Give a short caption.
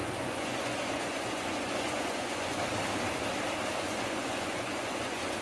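Heavy thunderstorm rain falling steadily on leafy woodland and a wooden deck, a constant even hiss.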